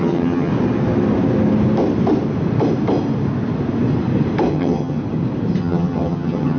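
JR West 113 series electric train running past along the platform and pulling away, with a steady running rumble and wheels clacking irregularly over rail joints.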